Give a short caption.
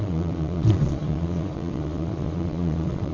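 Steady, noisy car-interior sound of a moving car, engine and tyre-on-road noise picked up inside the cabin.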